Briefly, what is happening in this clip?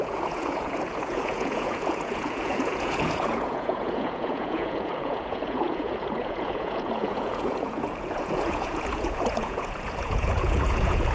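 River current rushing and splashing steadily around a wader's legs.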